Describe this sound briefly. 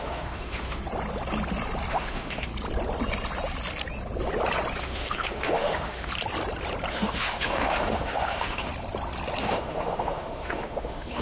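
Shallow water splashing and sloshing irregularly as a person wades and works his hands through it.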